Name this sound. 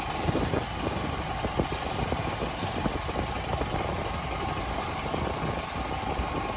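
boat engine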